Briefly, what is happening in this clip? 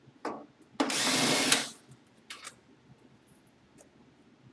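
Cordless drill/driver backing out screws from the wooden pallet in three short runs.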